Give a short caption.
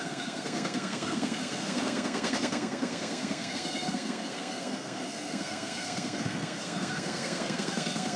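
Cars of a BNSF intermodal freight train rolling past at speed: a steady rumble of wheels on rail, with repeated short high-pitched wheel squeals throughout.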